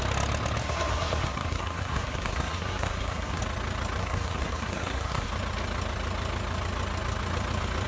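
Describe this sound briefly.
Ursus C-360 tractor's four-cylinder diesel engine running steadily as the tractor drives along at an even pace.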